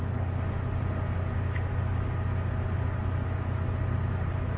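Steady low hum with an even hiss, the background noise of the recording, broken by one faint click a little under two seconds in.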